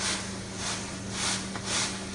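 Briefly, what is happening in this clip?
Blue crystal cat litter poured from its bag into a disposable plastic litter tray.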